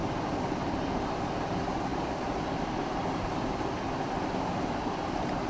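Aquarium filter running: a steady hum and water noise that does not change.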